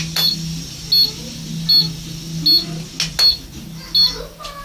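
Handheld mini HIFU face-tightening device beeping in short high tones about every three-quarters of a second, over a low steady hum, with a few sharp clicks between the beeps.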